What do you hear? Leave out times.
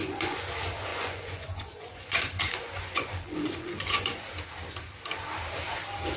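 A handful of sharp clicks and taps, several in quick pairs, from a screwdriver and fingers working the screws of a two-gang wall switch plate as it is taken off.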